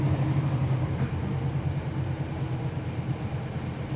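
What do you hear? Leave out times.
Cummins ISL9 inline-six diesel engine of a NABI 40-SFW transit bus heard from on board, running steadily with a low hum. The level swells and eases a few times.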